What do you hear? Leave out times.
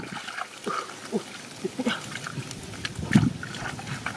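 Hands working in shallow mud and water.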